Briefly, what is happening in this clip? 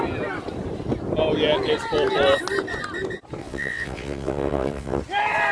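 Several voices calling and shouting across a sports field, with wind rumbling on the phone's microphone.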